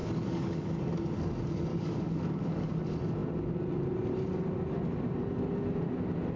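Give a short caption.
Airbus A320's jet engines heard from inside the cabin while the airliner taxis: a steady, loud cabin hum with a low drone.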